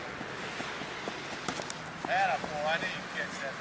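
Voices calling out with rising-and-falling pitch in the second half, over a steady low hum. Two sharp knocks come a little before halfway.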